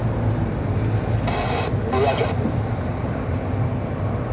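Distant military jet engine rumble, steady and low-pitched, as a single jet flies low over the runway. Two brief higher-pitched sounds come about one and a half seconds in.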